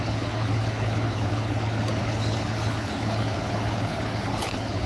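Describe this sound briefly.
Steady low drone of a passenger train standing at a station, its diesel locomotive idling.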